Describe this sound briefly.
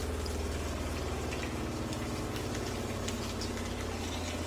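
Rump steak sizzling in a very hot cast-iron skillet: a steady hiss with scattered crackles and pops, over a low steady hum.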